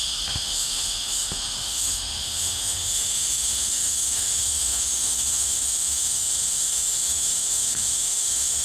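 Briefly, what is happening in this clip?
A steady, high-pitched insect chorus that swells and dips slightly in strength, over a faint low rumble.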